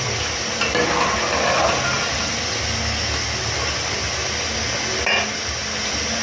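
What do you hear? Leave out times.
Potato slices deep-frying in oil in an aluminium pot, a steady sizzle.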